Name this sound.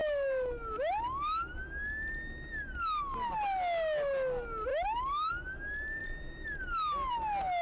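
police siren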